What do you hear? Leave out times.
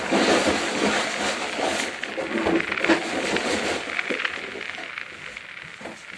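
A knock.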